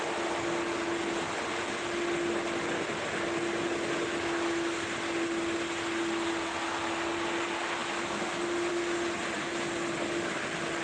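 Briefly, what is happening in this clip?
A motor running steadily: a constant hum with one clear steady tone over an even hiss.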